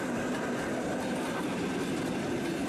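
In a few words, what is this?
electric train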